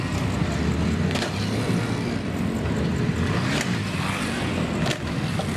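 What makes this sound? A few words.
motorcycle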